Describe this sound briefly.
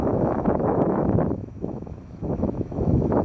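Wind buffeting the camera microphone.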